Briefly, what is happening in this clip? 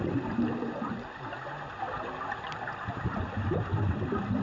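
Scuba regulator exhaust bubbles, heard underwater.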